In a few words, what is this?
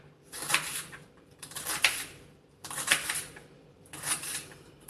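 knife chopping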